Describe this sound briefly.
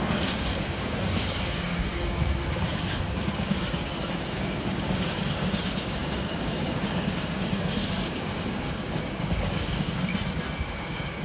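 A long freight train of empty container flat wagons passing at speed: a steady rumble and rattle of wheels on the rails.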